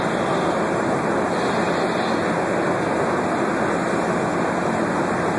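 Steady, even rushing background noise of an underground subway station concourse, with nothing standing out from it.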